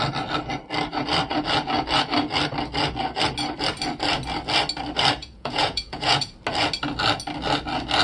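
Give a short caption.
Hand file rasping in quick back-and-forth strokes along the rusty haft of an antique hammer axe to clear the rust, with three short pauses.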